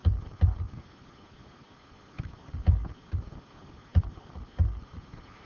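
Stylus writing numerals on a pen tablet: about eight dull, low thumps with light clicks, irregularly spaced, one for each pen stroke or tap.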